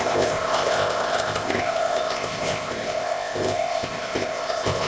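Electric hand mixer running at a steady speed with a constant motor whine, its beaters creaming butter and powdered sugar in a plastic bowl.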